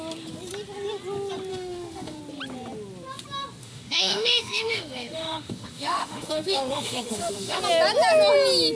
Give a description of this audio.
During a very sunny sunday afternoon, children playing in a big pirates boat.